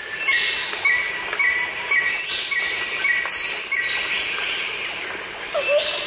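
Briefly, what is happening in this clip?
Small birds chirping in short repeated notes and quick rising and falling calls.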